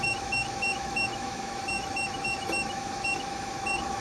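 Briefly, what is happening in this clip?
Touchscreen key beeps from a 980 nm diode laser machine: about two dozen short, identical high beeps in quick runs of several, one per tap as the settings are stepped up and down. A steady high hum runs underneath.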